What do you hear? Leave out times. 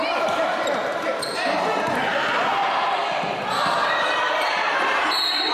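Basketball game in a gym: a basketball bouncing on the hardwood court under a steady din of players' and spectators' voices, echoing in the hall.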